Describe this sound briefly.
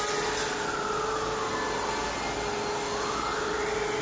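Wailing warning siren in a steel rod mill.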